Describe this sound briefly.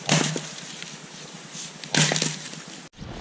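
Axe splitting firewood rounds on a chopping block.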